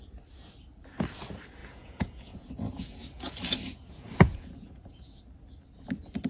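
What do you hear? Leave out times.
Scattered plastic clicks and light rubbing as a Toyota Tacoma's plastic shift collar, coated with Plasti Dip, is worked onto the automatic transmission's shift knob. One sharp click.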